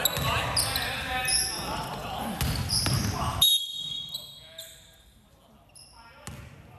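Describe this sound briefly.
Indoor basketball game on a hardwood court: a basketball bouncing and players' voices calling out, echoing in a large hall.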